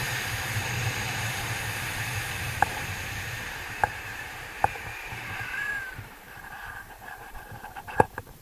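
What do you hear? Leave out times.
Wind rushing over an action camera's microphone in paraglider flight: a steady noise.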